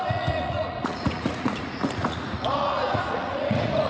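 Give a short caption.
Basketball game in a large hall: a ball bouncing on the wooden court, mixed with players' voices calling out.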